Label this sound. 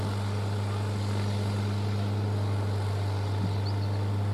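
engine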